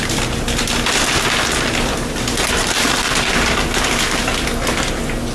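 Clear plastic zip-top bag crinkling and rustling as it is opened and a doll is pulled out of it, louder in two bursts about a second in and about two and a half seconds in.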